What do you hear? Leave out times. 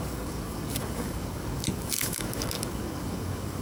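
Small irregular metal clicks and taps as a tool works inside a brass dimple lock.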